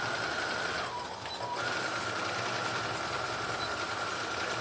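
Electric sewing machine running steadily, stitching forward and backwards several times over overlapped elastic ends to join them. Its motor whine dips lower for a moment about a second in, then holds steady.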